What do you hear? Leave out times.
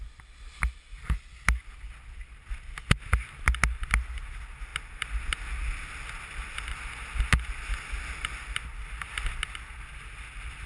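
Wind rushing over the microphone during a fast speedriding run on skis.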